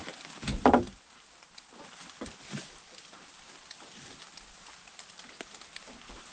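A long wooden pole is shifted against a weathered log wall and roof edge, giving one brief scrape about half a second in. Scattered faint ticks and drips follow over a quiet, wet outdoor background.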